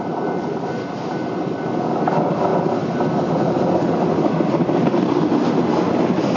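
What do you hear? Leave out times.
JR 201 series electric commuter train passing close by, its wheels clattering over the rails.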